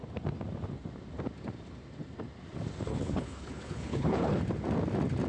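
Wind buffeting the microphone of a camera carried along a road in a moving vehicle, a loud rough rumble with the vehicle's road noise underneath. It gets louder about two-thirds of the way in.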